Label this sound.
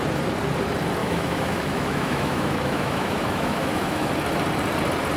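engine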